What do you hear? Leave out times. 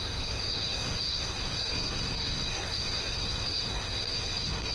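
Crickets chirping steadily, each call repeating in an even rhythm, over a low steady hum.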